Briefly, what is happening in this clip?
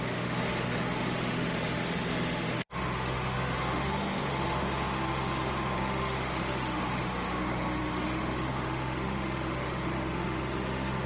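Farm tractor engine running steadily while pulling a wheel hay rake, heard from the open operator's station.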